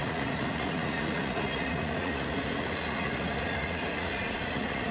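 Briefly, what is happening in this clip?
Norfolk Southern double-stack intermodal freight train passing close by, at a steady loud level.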